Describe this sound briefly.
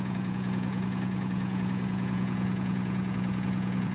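Diesel generator engine starting up.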